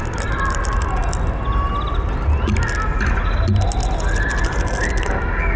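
Outdoor background with a low steady rumble, two soft knocks about a second apart midway as a hawfinch feeds at a wooden bird feeder, plus faint bird chirps and small ticks.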